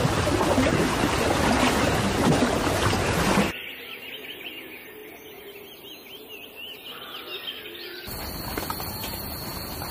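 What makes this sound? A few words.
water, birds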